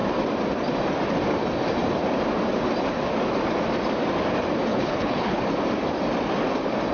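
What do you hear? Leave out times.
Tank cars of a long freight train rolling past close by: a steady, loud rolling noise of steel wheels on rail.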